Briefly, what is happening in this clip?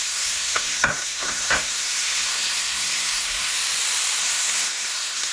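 Grouse breasts frying in butter in a hot cast iron skillet: a steady sizzle.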